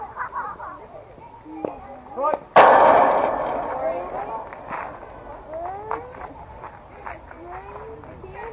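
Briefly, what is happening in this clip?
A softball hitting the chain-link backstop fence.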